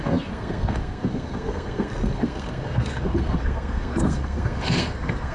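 Wind on the microphone and the low rumble of a fishing boat on the water, with scattered small knocks and clicks. Near the start a bird gives a few quick falling whistles, and about four and a half seconds in there is a short hiss.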